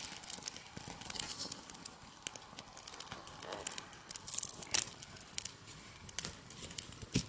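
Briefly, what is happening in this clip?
Small wood fire in a folding metal camp stove crackling and popping as it catches, with irregular sharp snaps and rustling as kindling is fed in by hand.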